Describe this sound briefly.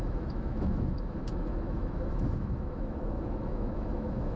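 Steady low rumble of road and engine noise heard inside a car's cabin at freeway speed.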